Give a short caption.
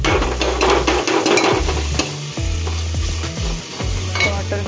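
A steel ladle stirring and scraping against the inside of a pressure cooker through sizzling onion-tomato masala, with the oil frying steadily.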